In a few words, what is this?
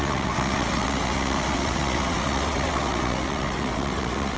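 backhoe loader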